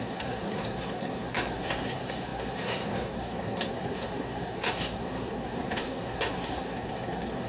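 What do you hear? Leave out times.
Metal tongs and cookware being handled on a stovetop: scattered clicks and clinks of metal on metal and a sheet pan.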